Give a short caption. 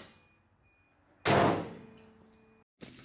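Two sharp knocks.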